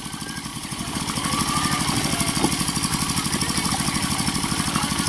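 A small engine running steadily with a rapid, even knocking beat, growing louder about a second in.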